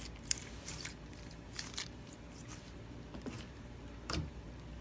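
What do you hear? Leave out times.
Clear red jelly slime being squeezed and kneaded in bare hands, giving off irregular wet clicks and pops.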